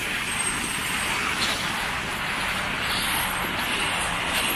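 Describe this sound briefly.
Steady hum of road traffic from a nearby roadway, an unbroken rushing drone with no distinct single vehicle standing out.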